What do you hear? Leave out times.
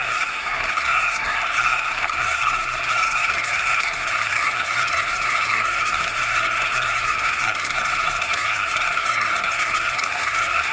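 Junior dragster's engine running at a steady idle close to the camera, without revving, as the car rolls slowly toward the starting line.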